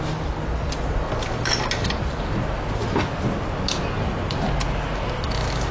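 Scattered light clicks and taps of tools and a spark plug being handled in an engine bay, over a steady low hum.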